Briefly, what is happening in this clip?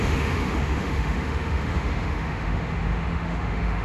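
Steady rumble of wheels rolling on a paved path and wind on the microphone while riding.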